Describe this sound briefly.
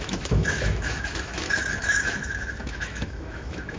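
Small clinks and knocks of hand work with tools and metal fittings, over a faint steady high whine.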